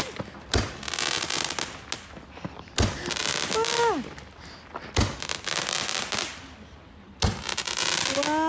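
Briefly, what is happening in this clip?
Fireworks going off.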